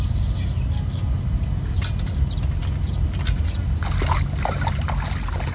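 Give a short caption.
Steady low wind rumble on the microphone.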